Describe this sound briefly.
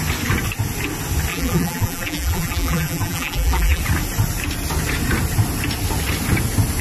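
HSP-1N rotary cup filling machine running: a steady hiss of air from its pneumatic cylinders, with a dense stream of short clicks and clatter from the mechanism.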